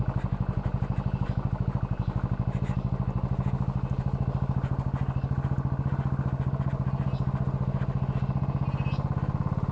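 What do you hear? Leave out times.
Royal Enfield Bullet 500's single-cylinder engine running at steady revs while the motorcycle is ridden over a rough dirt track.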